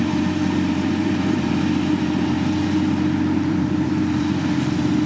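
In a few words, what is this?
diesel engine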